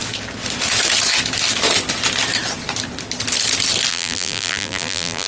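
Foil trading-card pack wrappers crinkling and rustling as the packs are handled and opened, in irregular faint crackles.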